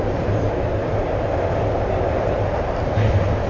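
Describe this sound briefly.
Kobe City Subway Seishin-Yamate Line train running, heard from inside the car.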